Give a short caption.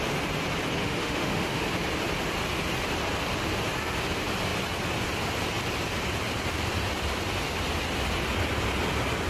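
Loud, steady rush of water pouring over a dam spillway.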